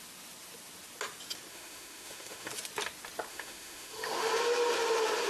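A few small clicks as a jumper wire is pushed into the connector. Then, about three and a half seconds in, the HP ESP115 server power supply starts up after its built-in delay: its cooling fan spins up and runs with a steady whir, its pitch rising briefly and then settling.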